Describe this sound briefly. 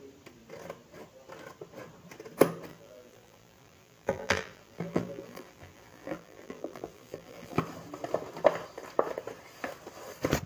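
A hand-lettered paper blind bag being handled and opened: irregular rustling and crinkling of paper, broken by sharp clicks and snaps.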